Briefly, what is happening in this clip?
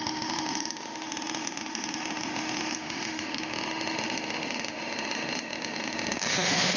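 Small two-stroke engine of a 30.5 cc Baja 5T RC buggy running at a steady idle.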